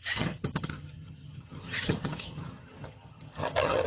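Two Beyblade Burst spinning tops launched into a clear plastic stadium: a loud rush as they land just after the start, then a steady scraping whir of their tips on the stadium floor with sharp clacks as they strike each other and the wall.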